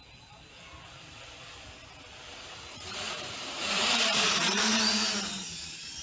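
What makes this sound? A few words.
drone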